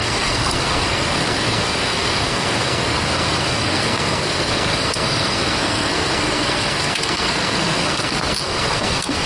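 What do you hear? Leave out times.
Mountain bike rolling along, a steady rush of wind and tyre noise, with scattered sharp metallic clicks and rattles.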